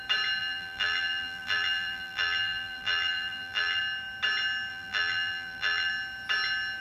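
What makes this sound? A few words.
train bell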